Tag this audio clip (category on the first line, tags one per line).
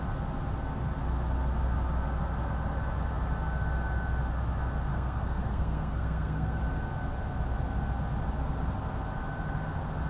Soundscapes > Nature
soundscape
alice-holt-forest
data-to-sound
weather-data
Dendrophone
nature
artistic-intervention
field-recording
modified-soundscape
natural-soundscape
phenological-recording
raspberry-pi
sound-installation